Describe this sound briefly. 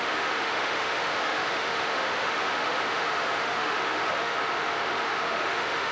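Steady, loud machinery noise aboard a naval tender, with a faint steady whine over it.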